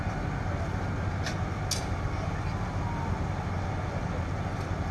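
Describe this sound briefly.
Steady low rumble of idling vehicle engines.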